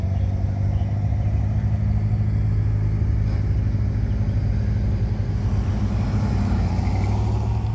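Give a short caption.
Cars driving slowly past.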